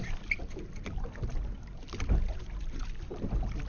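Water lapping against a drifting boat's hull, with wind rumbling on the microphone and a few small knocks.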